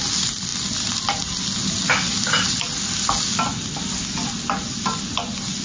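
Diced onions and bell peppers sizzling in hot oil in a non-stick wok while a wooden spatula stirs them, with a steady hiss and irregular clicks and taps of the spatula against the pan.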